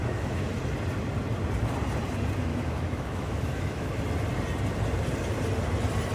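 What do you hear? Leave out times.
Double-stack intermodal well cars of a freight train rolling past, a steady rumble and clatter of steel wheels on the rail.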